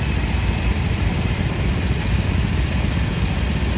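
An engine running with a steady low rumble.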